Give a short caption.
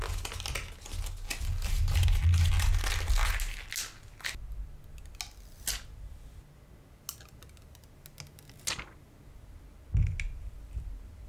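Hands handling a small folded paper manual.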